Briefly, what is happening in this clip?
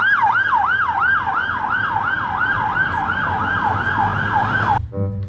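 Police van siren in fast yelp mode.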